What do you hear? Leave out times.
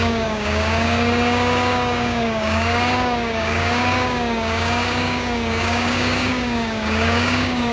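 Rebuilt FAW 260 hp six-cylinder diesel truck engine idling steadily on its first run after the rebuild.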